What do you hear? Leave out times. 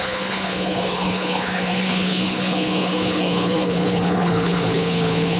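Stock 4x4 pickup truck engine at full throttle pulling a weight-transfer sled.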